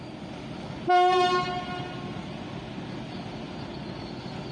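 PKP Cargo ST44 (M62-type) diesel locomotive giving one short horn blast about a second in, a single loud tone that dies away within about a second over a steady background. The horn is the warning given as the locomotive moves off light engine.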